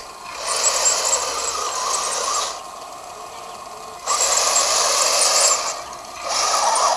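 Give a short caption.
Radio-controlled model tank driving in stop-start runs.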